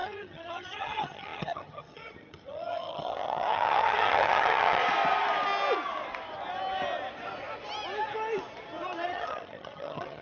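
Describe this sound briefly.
Footballers shouting and calling to each other across the pitch, with occasional ball kicks.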